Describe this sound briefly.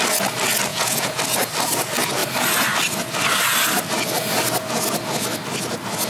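Dense rapid clicking and scraping of something rubbed along rows of book spines on library shelves.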